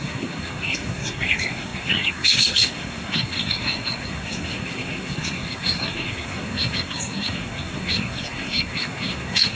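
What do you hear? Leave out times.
Small birds chirping.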